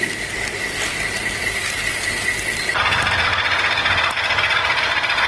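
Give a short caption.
Model trains running on their track: a steady high motor whine with scattered wheel clicks.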